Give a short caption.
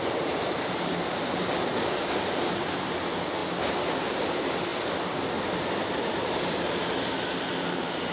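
São Paulo Metro Line 1 train running into the underground station and along the platform: a steady loud rumble of steel wheels on rail with repeated clicks.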